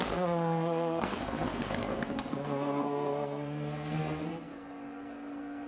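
A racing touring car's engine, held at high revs as the car passes. About a second in the note breaks for a gear change, with a few sharp cracks, then picks up again at steady revs. Near the end a quieter, lower, steady engine note takes over.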